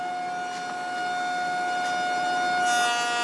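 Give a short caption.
Jointer running with a steady whine from its spinning cutterhead while a thick hardwood block is planed on its bed. A hiss from the cutters comes and goes abruptly several times.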